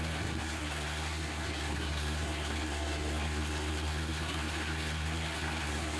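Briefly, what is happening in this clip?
Longtail boat's engine running steadily under way, a loud, even low drone, with the rush of water and wind from the wake over it.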